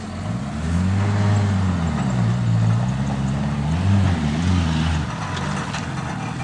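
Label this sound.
SUV engine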